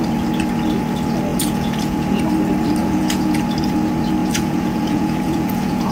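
Kitchen background: a steady low hum with a few scattered faint clicks and drip-like ticks.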